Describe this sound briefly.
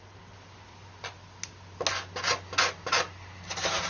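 Wooden stick scraping thick acrylic water gel across a polystyrene foam block.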